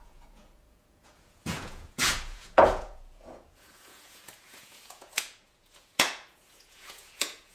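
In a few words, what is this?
drill press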